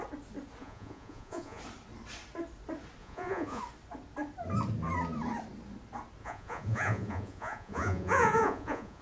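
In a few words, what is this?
puppy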